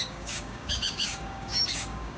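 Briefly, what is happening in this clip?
Small songbirds chirping in quick, high-pitched calls, repeated in short groups.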